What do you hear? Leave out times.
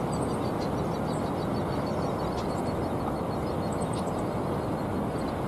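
Steady low rushing outdoor ambience by a river.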